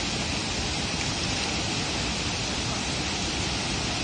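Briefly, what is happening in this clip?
Steady rush of a wide waterfall in full flow, the Bogatha falls pouring over a broad rock ledge into the pool below.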